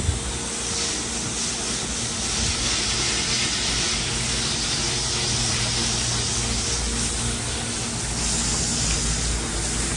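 Water from a garden hose spraying steadily onto a horse's wet coat during a bath, a continuous hiss and splash. There is a brief thump right at the start.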